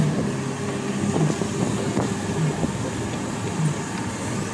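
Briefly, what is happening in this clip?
Diesel engine of an amphibious long-reach excavator running as the boom works, a steady rumble with several louder swells of noise rising and falling, and voices in the background.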